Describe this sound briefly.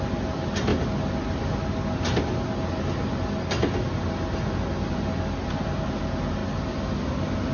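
Steady hum of running industrial machinery.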